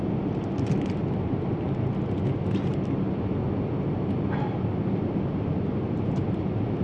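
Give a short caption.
Steady in-flight cabin noise of a Boeing 787 Dreamliner, an even low rushing hum, with a few faint light ticks and rustles scattered through it.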